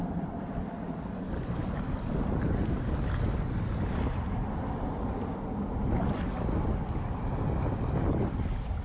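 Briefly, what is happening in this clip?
Wind buffeting the microphone, with small waves lapping at the sandy shoreline.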